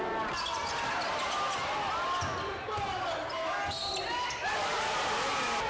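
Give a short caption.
Basketball being dribbled on a gym floor, repeated bounces, with players' and spectators' voices.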